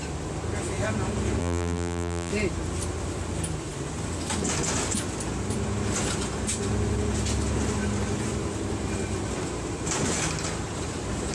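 Interior sound of a moving 1999 NovaBus RTS city bus: steady low diesel engine and drivetrain hum, with two brief louder rushes of noise about four and a half and nine and a half seconds in.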